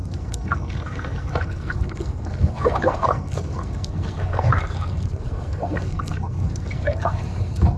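Plastic hull of a Tucktec folding kayak being handled and put together: scattered clicks, knocks and short creaks, with a cluster of creaks about two and a half seconds in, over a steady low rumble.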